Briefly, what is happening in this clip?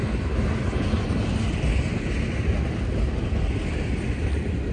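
Freight train tank cars rolling past close by. Steel wheels clatter over the rail joints in a steady, continuous rumble.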